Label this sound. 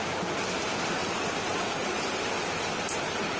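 bubble wrap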